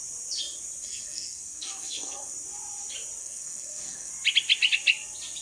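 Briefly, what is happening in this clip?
Bulbul fledgling calling.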